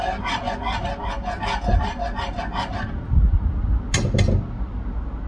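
Stainless wire whisk stirring a thick flour-thickened sauce in a pot, a quick rhythm of scraping strokes with a squeaky ring. The strokes fade about two and a half seconds in, leaving a couple of light clinks of the whisk against the pot.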